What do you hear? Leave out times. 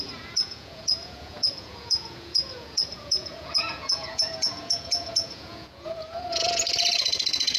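Fischer's lovebird calling.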